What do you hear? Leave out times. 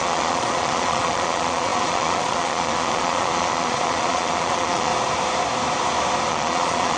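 Shopsmith lathe running steadily, its motor and spindle giving a constant whine over a broad whooshing noise, with no change in speed, while a graphite rod is turned and shaped against a hand-held tool.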